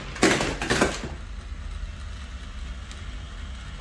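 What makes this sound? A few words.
toy train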